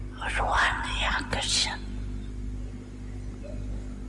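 A woman speaking a short phrase in Hindi into a microphone, from about half a second to two seconds in, over a steady low electrical hum.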